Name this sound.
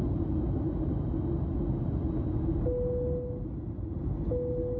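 airliner cabin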